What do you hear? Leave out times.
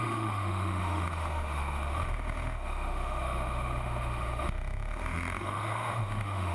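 TM 450 SMX supermoto's single-cylinder four-stroke engine heard on board, revving up through the gears and dropping back again and again as it accelerates out of corners and brakes into the next. Wind rushes over the microphone throughout.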